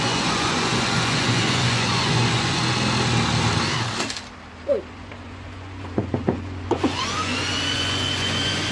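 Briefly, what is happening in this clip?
Electric drill boring into a block of wood with a spade bit, its motor whining steadily under load.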